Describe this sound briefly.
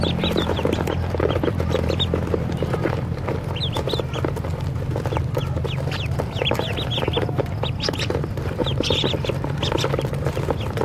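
A brood of ducklings peeping: many short, high chirps in quick clusters, overlapping one another.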